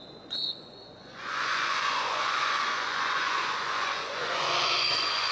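A shrill whistle blast ends and a second short blast follows, the signal for the formation to move. Then the crowd starts applauding, a loud rushing sound that swells to a peak near the end and begins to ease.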